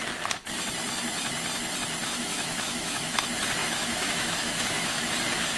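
Small Power Functions electric motors of a Mould King 17023 building-block bulldozer running steadily, driving its pneumatic pumps to move the excavator arm, with a brief drop about half a second in.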